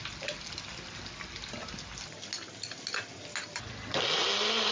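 A few clicks and knocks as a plastic mixer-grinder jar is handled on its base, then, about four seconds in, the mixer grinder's motor starts suddenly and runs steadily, grinding cooked tomato masala to a paste.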